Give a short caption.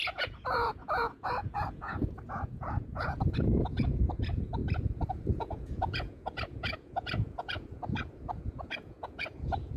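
Chukar partridges calling.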